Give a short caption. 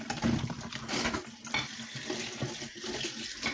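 Dishes being hand-washed in a stainless steel sink.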